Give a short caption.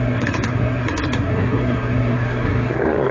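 Computer mouse clicking on folders, a few quick double-clicks in small groups, over a steady low electrical hum.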